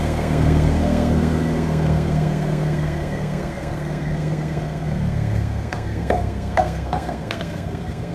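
A metal spoon scraping and tapping a plastic bowl as wet spice paste is spooned out onto fish, with a few sharp clicks near the end, over a low steady hum.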